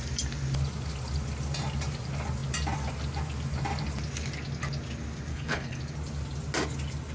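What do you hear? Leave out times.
Steady low hum with scattered clinks and knocks of dishes and utensils being handled during kitchen work.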